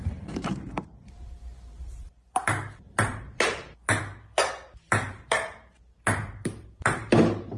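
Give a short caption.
A ping-pong ball being struck back and forth in a rally.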